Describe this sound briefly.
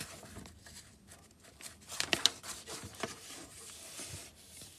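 Comic book pages being turned by hand: soft paper rustling.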